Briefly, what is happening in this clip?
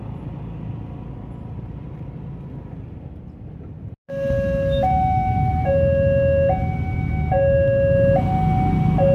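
Railway level-crossing warning alarm with an electric commuter train passing. First a steady single tone over the train's rumble; it stops abruptly and the rumble fades away.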